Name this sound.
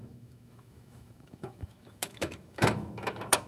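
air brake valve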